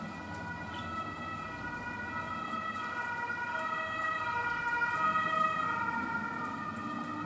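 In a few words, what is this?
siren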